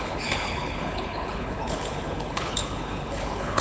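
Badminton rally: sharp racket strikes on the shuttlecock, a few over a second apart with the loudest near the end, and short squeaks of shoes on the court floor.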